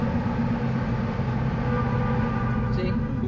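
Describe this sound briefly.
Steady low road and engine drone of a car being driven, heard from inside the cabin.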